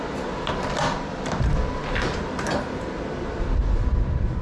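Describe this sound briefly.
Steady hum of cooling fans and appliances running in a small room.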